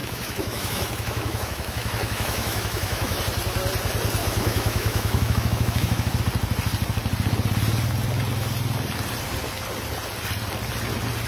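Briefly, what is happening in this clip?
Flooded street: floodwater rushing.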